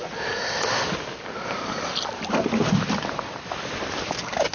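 Scattered clicks and knocks in a small boat as an angler plays a hooked bass and reaches for a landing net, with light splashing from the fish at the surface. A couple of duller thumps come about halfway through.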